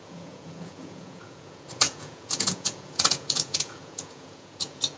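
A small knife cutting slits into a small raw brinjal held in the hand: a run of short, sharp clicks starting about two seconds in, coming in small irregular clusters.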